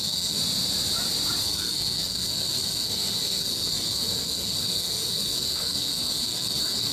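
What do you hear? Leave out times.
Steady, high-pitched chorus of insects.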